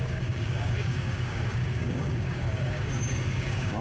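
A steady low engine drone, such as a vehicle running at idle, under a noisy outdoor background.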